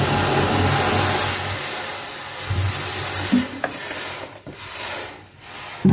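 Water poured from a plastic bottle into an empty aluminium kadai, a steady splashing rush that tapers off and stops a little under three and a half seconds in. After it come a few handling knocks, the loudest a sharp thump near the end.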